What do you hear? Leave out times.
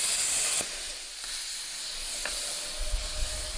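A plasma cutter runs with a steady, loud hiss as it cuts through thick steel bar.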